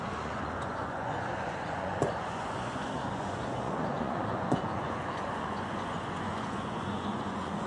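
Steady outdoor road-traffic noise, with a sharp click about two seconds in and a fainter one near five seconds. A low steady hum joins in during the second half.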